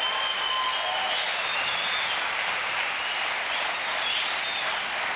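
Studio audience applauding steadily, with a few high whistles over the clapping.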